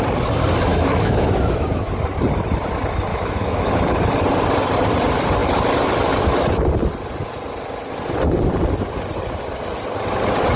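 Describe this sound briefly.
Scania P tipper truck's diesel engine running.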